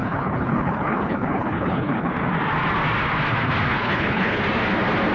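Jet aircraft flying low overhead: a loud, rushing roar that grows louder about halfway in and holds.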